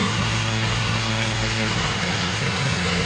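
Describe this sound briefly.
Engine and pusher propeller of a Cygnet light sport amphibian trike in low flight, running steadily.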